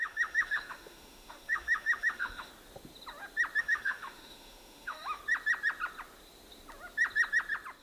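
Elf owl calling: five quick runs of five or six high notes each, repeated about every two seconds.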